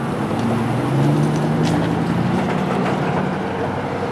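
A motor vehicle's engine running, its hum stepping up in pitch about a second in, with a few light clicks over the road traffic noise.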